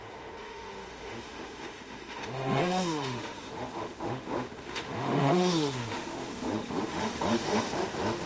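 Jetsurf motorized surfboard engine buzzing as the board runs across the water, swelling loudly twice, about two and a half seconds in and again about five and a half seconds in, its pitch dropping each time.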